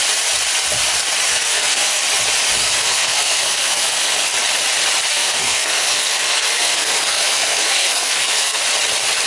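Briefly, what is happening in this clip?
Chunks of pork sizzling steadily on a hot tabletop Korean barbecue grill plate, with a couple of faint clicks.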